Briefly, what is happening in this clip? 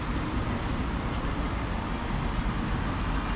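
Steady city street traffic.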